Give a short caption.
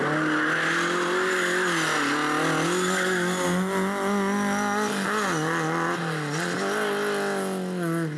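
Lada rally car's four-cylinder engine revved hard, its pitch rising and falling as the car slides through the course, with tyres skidding on the loose surface.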